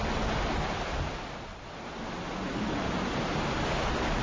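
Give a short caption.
A rushing noise effect, like storm wind or surf, that swells and ebbs.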